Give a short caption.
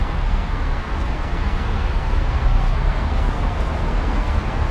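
Steady noise of road traffic on a busy city street, cars running past with a constant low rumble.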